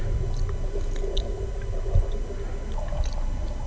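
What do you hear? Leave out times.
Muffled underwater sound picked up by a GoPro held under the water while snorkeling over a coral reef: a steady low rumble of moving water with gurgling and a few faint clicks.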